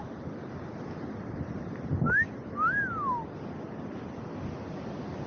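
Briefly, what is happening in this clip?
Ocean surf washing on the beach with wind on the microphone.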